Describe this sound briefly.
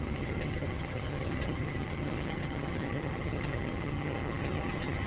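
Steady rumble of road and wind noise from a road bike rolling along, picked up by a bike-mounted camera, with many small ticks and knocks.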